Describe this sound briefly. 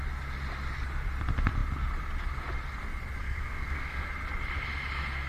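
A panga's outboard motor running steadily at trolling speed, a low hum with a steady whine on top, mixed with wind on the microphone. A few faint knocks come through over it.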